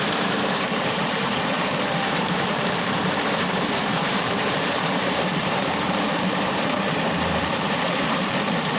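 Muddy runoff water pouring down a small rocky gully as a little waterfall: a loud, steady rushing that starts abruptly just after the start and cuts off suddenly near the end.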